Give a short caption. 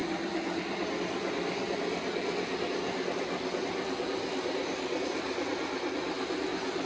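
Three-rail O gauge model train passenger cars rolling past close by: the steady hum and rumble of metal wheels running on the track, with no letup.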